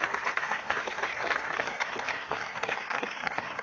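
A small crowd applauding with dense, steady hand-clapping.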